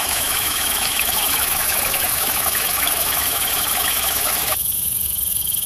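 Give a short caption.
Small waterfall pouring down rocks and splashing into a shallow pool, a steady rush of water.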